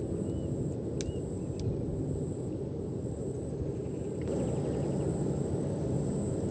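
Steady low outdoor rumble with a thin, steady high-pitched whine above it; a sharp click sounds right at the start, and the background steps up a little louder about four seconds in.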